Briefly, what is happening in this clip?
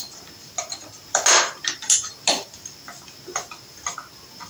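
Screwdriver clicking and scraping on the terminal screws of a porcelain lampholder as the wires are fastened under them: a run of irregular small clicks.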